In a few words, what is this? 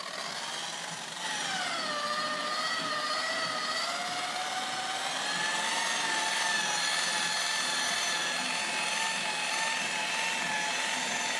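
rotary polisher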